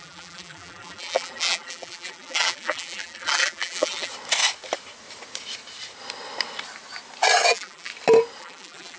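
Handling noises: irregular light clicks, knocks and short rustles, the loudest a dull knock near the end.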